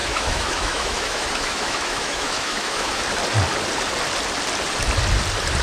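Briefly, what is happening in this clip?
Steady rush of flowing river water, an even hiss.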